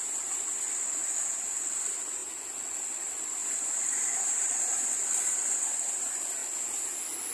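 Small river waterfall rushing steadily over rocks, with a steady high-pitched hiss above the water noise.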